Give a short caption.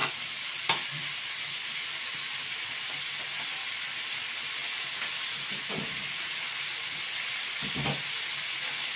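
Pork and long beans sizzling in a metal wok while a metal spatula scrapes and clanks against the pan.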